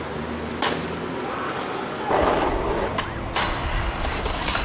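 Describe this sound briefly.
Skateboard on concrete and metal rails: wheels rolling with a low rumble, broken by a series of sharp board clacks from pops, rail contact and landings.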